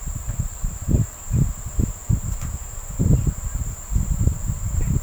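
Handling noise from hand-crocheting close to the microphone: irregular low rubs and bumps as fingers work the hook and yarn through single crochet stitches. A steady high-pitched whine runs underneath.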